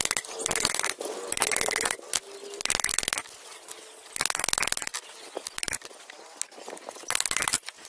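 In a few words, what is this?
rag scrubbing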